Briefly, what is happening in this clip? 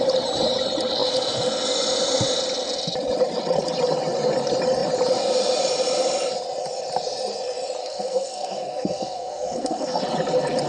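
Underwater ambience picked up by a submerged camera.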